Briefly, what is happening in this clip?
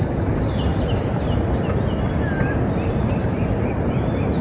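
Many small birds chirping and twittering in short rising and falling calls throughout, over a steady low background rumble.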